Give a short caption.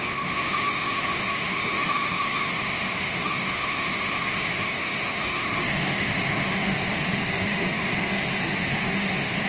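Sawmill band saw running and cutting a teak slab.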